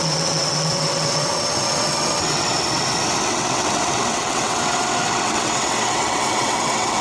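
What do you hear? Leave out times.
Homemade turbojet engine burning TS-1 kerosene, running loud and steady on a test stand.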